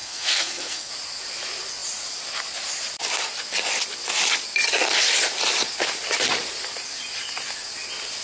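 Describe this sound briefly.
Steady high drone of forest insects.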